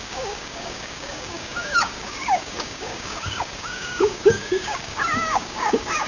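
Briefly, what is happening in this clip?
Twelve-day-old Dalmatian puppies squeaking and whimpering: short, high squeals that rise and fall in pitch.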